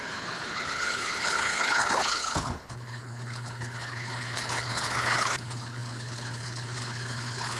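Toy remote-control buggy (Dickie Toys RC Dirt Slammer) driving, its small electric motor whining and rising slightly in pitch. The whine breaks off sharply about two seconds in, runs again for a few seconds, then drops away, with a steady low hum underneath the second half.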